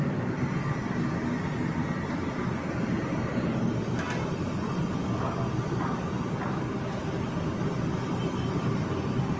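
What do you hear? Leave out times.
Loud, steady roar of commercial kitchen burners under large pots of boiling sugar syrup, with a few short metal clinks.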